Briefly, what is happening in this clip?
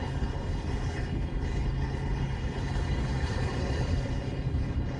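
Steady low outdoor city rumble.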